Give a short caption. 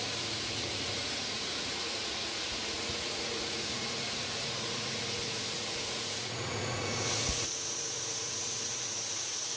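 Drum floor sander running and sanding a guatambu wood floor back to bare wood: a steady motor hum under the grinding of the abrasive on the boards.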